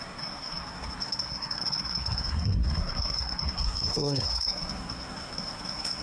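Steady high-pitched insect trill, with a dull low thump about two and a half seconds in and a brief voice sound near the middle.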